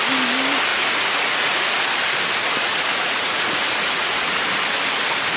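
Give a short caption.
Steady rushing of running water.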